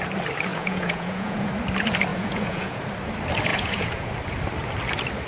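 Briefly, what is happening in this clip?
Steady rush of river water around a small boat moving downstream.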